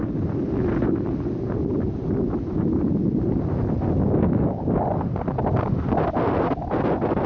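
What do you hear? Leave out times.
Wind buffeting the microphone in uneven, low gusts that surge and ease, over the wash of breaking surf.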